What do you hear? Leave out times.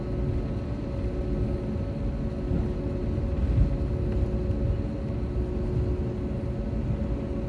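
Airbus A320 cabin noise while taxiing: a steady hum over a low rumble from the engines at idle and the aircraft rolling.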